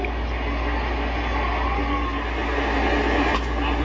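Baseball telecast playing quietly through a TV's speakers: faint ballpark crowd noise over a steady low hum, with no commentary.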